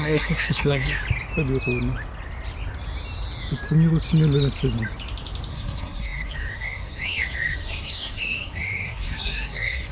Piste cyclable, Seyssel, France - Premier rossignol
A la sortie de Seyssel sur la piste cyclable près du Rhône arrêt pour écouter mon premier rossignol de l'année.